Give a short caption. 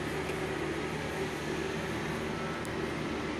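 Caterpillar 420E backhoe loader's diesel engine running steadily, heard from inside its cab, with a few faint clicks over the drone.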